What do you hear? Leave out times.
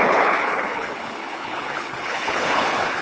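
Small waves of a calm sea washing onto a pebble beach.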